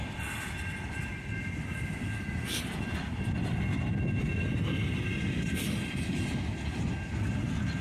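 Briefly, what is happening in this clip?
Loaded coal train's hopper cars rolling past: a steady low wheel rumble that swells and eases, with scattered clanks and clicks from the wheels and couplers. A steady high ringing tone runs through it.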